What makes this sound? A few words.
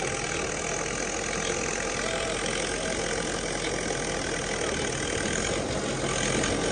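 tractor engine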